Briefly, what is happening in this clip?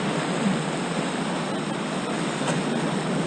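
Steady rushing hiss of broken whitewater foaming around a surfboard as it rides a small wave, heard close to the water.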